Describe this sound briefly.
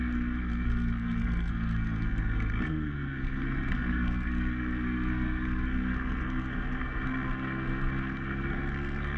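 Vehicle engine pulling along a country lane.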